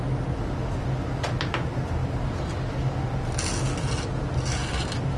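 Small wooden stick with tape on its tip scraping glow-in-the-dark powder across a maple board: several short scratchy strokes about a second apart, starting about three seconds in. There are a few light clicks about a second in and a steady low hum underneath.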